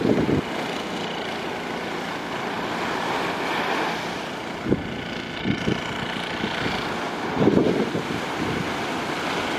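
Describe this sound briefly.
Outboard motor of a small fishing boat running steadily under way, over a steady wash of wind and surf, with a few short thumps.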